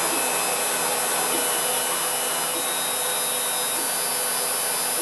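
3D printer standing idle just after a finished print, its cooling fans running with a steady whirr and a faint high electrical whine.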